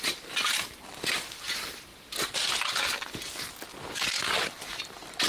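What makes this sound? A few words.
glass and crockery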